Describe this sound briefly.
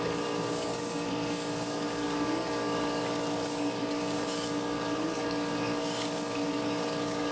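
Surface grinder running with its coolant on: a steady machine hum with several held tones under the splash of coolant jetting from a multi-stream stainless nozzle onto the wheel and workpiece.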